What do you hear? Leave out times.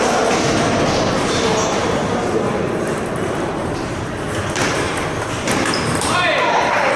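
Table tennis balls clicking off tables and bats in scattered, irregular rallies on several tables in a hall.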